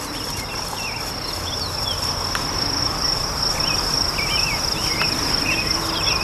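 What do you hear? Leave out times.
Insects chirring steadily at a high pitch.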